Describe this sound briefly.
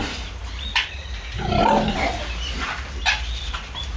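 A sow and her piglets: two short low grunts.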